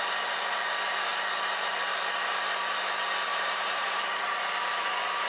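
Small handheld hair dryer running steadily: an even rush of blown air with a faint low hum.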